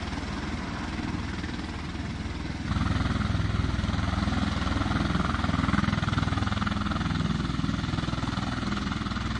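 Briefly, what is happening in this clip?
V-22 Osprey tiltrotor flying low in helicopter mode.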